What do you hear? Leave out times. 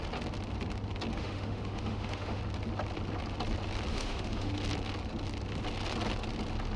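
Heavy rain pouring steadily onto a wet road.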